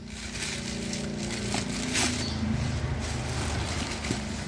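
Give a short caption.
Plastic parcel wrapping, packing tape and a cardboard box being handled and cut open, with irregular crinkling, rustling and scratching.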